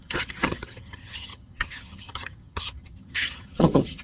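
Tarot cards rustling and sliding as they are drawn from a spread deck on a cloth, with a couple of soft taps near the end as cards are set down.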